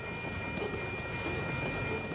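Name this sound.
freight train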